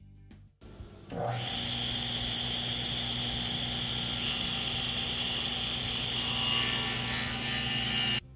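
Table saw running and cutting a shallow groove, about a quarter inch deep, into a plywood strip: a loud, steady whine with a high ring over a low hum. It starts about a second in and cuts off abruptly near the end.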